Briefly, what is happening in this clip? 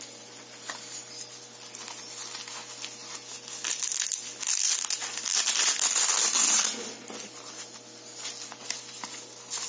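Clear plastic packaging crinkling and rustling as the parts of a blood pressure monitor are unwrapped, along with the handling of a cardboard box and fabric cuff. The crinkling comes in short bursts.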